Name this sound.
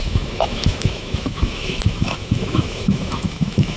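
horse hooves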